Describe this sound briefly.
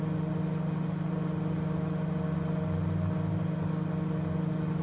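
Steady high-voltage electrical buzz of a 10,000-volt fractal-burning (Lichtenberg) rig as current burns a glowing path through walnut.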